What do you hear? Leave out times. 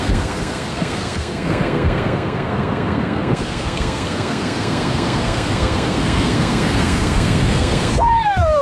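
Steady rush of whitewater on a rain-swollen river, heard from a kayak running the rapids.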